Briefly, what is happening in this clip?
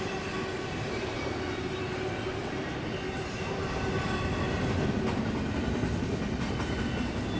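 Double-stack intermodal container train's cars rolling past at speed: loud, steady rumble of steel wheels on the rails, with steady high-pitched tones running over it.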